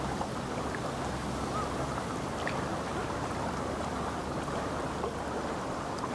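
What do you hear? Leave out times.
A steady, unbroken rush of water noise with its weight in the low and middle range.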